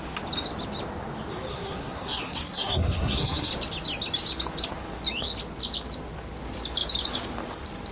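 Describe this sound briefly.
European robin singing.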